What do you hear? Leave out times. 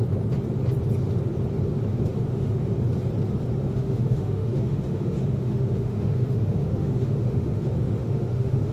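Steady cabin noise inside an Airbus A340-300 airliner on final approach: its four CFM56 engines and the airflow over the airframe make an even, low rumble.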